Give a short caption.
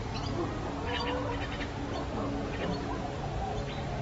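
Backyard birds chirping in short, rapid high trills again and again, with chickens calling in the background.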